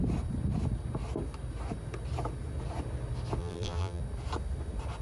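Plastic livewell aerator strainer being screwed by hand into its threaded fitting on the aluminum boat hull, giving faint scattered ticks and scrapes as the threads turn, with a low steady rumble underneath.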